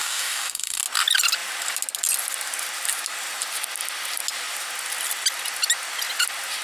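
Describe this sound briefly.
Metalworking hand tools (hammer, pliers, vise) tapping, clinking and scraping on a toothed steel can-opener blade being shaped on a workbench. The sharp clicks and scrapes come in irregular clusters.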